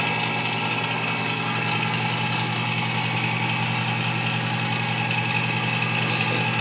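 Vacuum pump running steadily, a constant hum with a thin high whine, pulling vacuum on a purge chamber to draw residual butane out of the extract.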